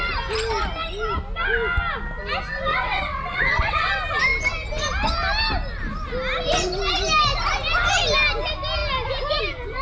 hosingen, kindergarden, playground
At a playground of the local kindergarden. A larger group of kids either playing ball or climbing on a wooden construction.
Recorded in the morning time on a warm, windy summer day.
Hosingen, Kindergarten, Spielplatz
Auf einem Spielplatz im lokalen Kindergarten. Eine größere Gruppe von Kindern spielt Ball oder klettert auf eine Holzkonstruktion. Aufgenommen am Morgen an einem warmen windigen Sommertag.
Hosingen, école maternelle, cour
Dans la cour de l’école maternelle du village. Un important groupe d’enfants jouent à la balle ou escaladent une construction en bois. Enregistré le matin un jour d’été chaud et venteux.
Project - Klangraum Our - topographic field recordings, sound objects and social ambiences
Hosingen, Luxembourg, 11 July 2011